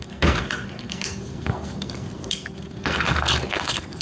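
Vacuum-sealed foil pouch holding a spool of welding wire being crumpled and torn open by hand, the stiff foil crinkling and crunching. There is a sharp crackle about half a second in and a louder burst of crinkling about three seconds in.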